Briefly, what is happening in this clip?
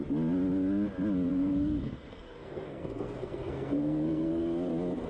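Dirt bike engine being ridden hard: a few short pulls on the throttle, each climbing in pitch with brief breaks between them.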